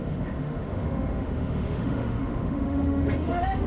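City street traffic: a steady low rumble of passing cars, with a voice starting near the end.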